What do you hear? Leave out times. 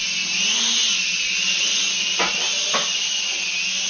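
Mini quadcopter drone's motors and propellers whining in flight, the pitch wavering up and down as the throttle changes.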